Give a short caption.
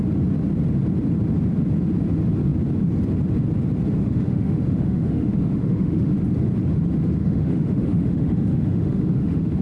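Cabin noise inside a Boeing 767-300 climbing after takeoff: the jet engines at climb power and the rush of air over the fuselage make a steady low rumble that doesn't change.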